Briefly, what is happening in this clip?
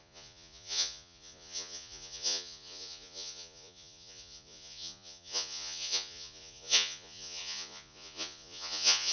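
Plastic or paper being handled and crumpled, a run of irregular crinkling crackles.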